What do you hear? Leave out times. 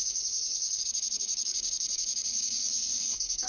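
Cicadas singing: a steady, high, rapidly pulsing buzz.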